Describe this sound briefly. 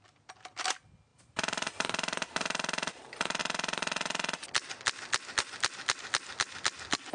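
Airsoft replica guns firing long, rapid strings of shots, first a WE Tech M4.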